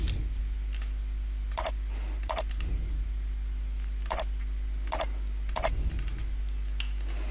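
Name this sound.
computer mouse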